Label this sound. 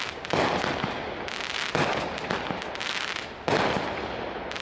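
fireworks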